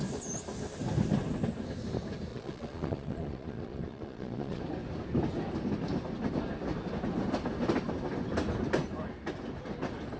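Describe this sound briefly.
Steam-hauled train's carriages running on the rails: a steady rumble with sharp clicks of the wheels over rail joints.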